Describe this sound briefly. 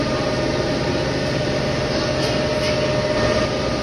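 Siemens Symbia S dual-head SPECT gamma camera's gantry drive running as the detector heads rotate and reposition: a steady mechanical hum with a constant mid-pitched whine.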